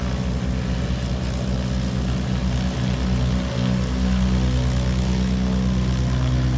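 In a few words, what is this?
airplane engine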